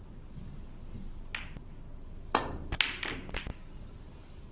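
Snooker balls clicking. A cluster of sharp knocks two to three and a half seconds in, as the cue tip strikes the cue ball and balls collide, with lighter clicks before it.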